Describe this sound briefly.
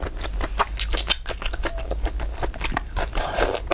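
Close-miked eating of boneless chicken feet: biting and chewing with a dense run of small sticky clicks and crunches, a little louder in a few stretches.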